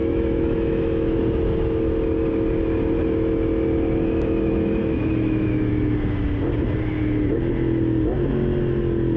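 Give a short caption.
Yamaha MT-10's crossplane inline-four through an SC Project exhaust, running steadily at highway speed.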